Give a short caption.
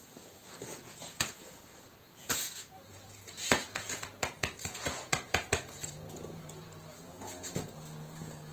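Small objects being handled and set down on a sheet of paper.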